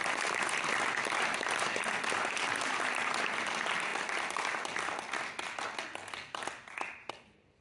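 Theatre audience applauding: dense clapping that thins out to a few scattered claps and dies away about seven seconds in.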